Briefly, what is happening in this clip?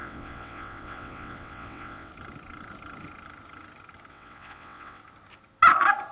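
Bicycle rolling along an asphalt road, steady tyre and wind noise on the microphone.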